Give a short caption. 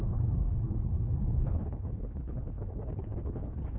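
Steady low rumble of a car driving on a wet road, heard from inside the cabin.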